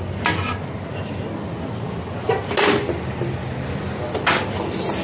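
Sharp metal clinks and knocks, about four of them with the loudest near the middle, as an iron hook rod and roasted meat knock against a large aluminium basin. A low steady hum lies underneath.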